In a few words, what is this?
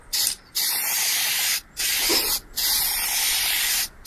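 spray can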